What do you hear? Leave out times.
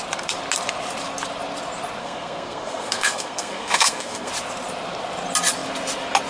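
Steady high-pitched electrical whine from an inverter welding machine, with two sharp clicks.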